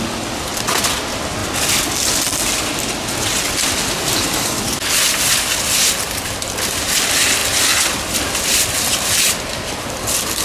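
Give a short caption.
Leafy hazel branches rustling in bursts as hazelnut clusters are pulled off by hand, with a few sharp clicks among them.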